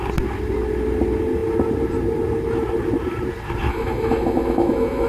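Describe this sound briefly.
Airflow of a paraglider in flight buffeting the camera microphone.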